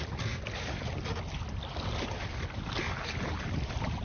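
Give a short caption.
Wind buffeting the microphone over the rush of water along the hull of a small outrigger boat under way, a steady low rumbling noise.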